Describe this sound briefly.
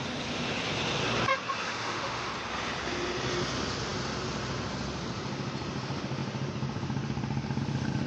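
Diesel tractor engine running.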